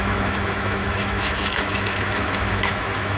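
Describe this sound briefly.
Small scissors fussy-cutting around a printed paper image: faint, irregular snips and paper rustling over a low steady hum.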